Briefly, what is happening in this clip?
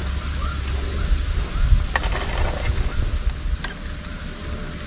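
An insect in the streamside forest droning one steady, high-pitched note throughout, over a low rumble and a few faint knocks.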